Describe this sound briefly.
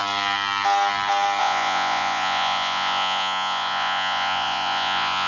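XU1 paint sprayer running steadily while spraying paint onto fence panels.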